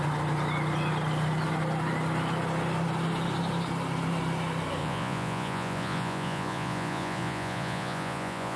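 Steady low engine hum that slowly fades, over an even outdoor hiss, with a few faint bird chirps.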